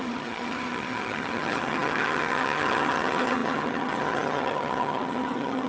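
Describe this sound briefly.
Vintage two-axle museum tram passing by on its rails.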